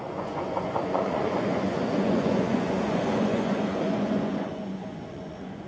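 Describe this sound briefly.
Utsunomiya Light Rail HU300 low-floor tram passing on an elevated track.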